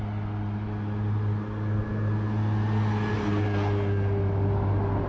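Road traffic: a steady low engine hum, with a car passing close by that is loudest a little past the middle.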